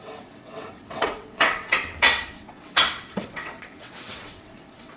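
Steel engine-stand mounting head clanking against the engine's adapter plate as it is fitted and lined up: about five sharp metallic clanks in quick succession, with a smaller one after.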